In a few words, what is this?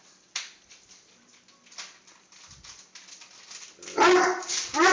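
dog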